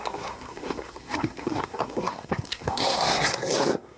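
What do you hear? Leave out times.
Watermelon being bitten into and chewed: crunching and wet chewing sounds, close-miked.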